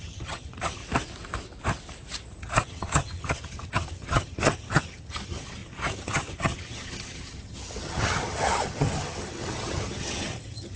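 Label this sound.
footsteps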